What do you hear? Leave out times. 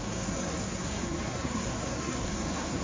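Small engines of two Argo amphibious ATVs running steadily as the machines wade slowly through shallow muddy water.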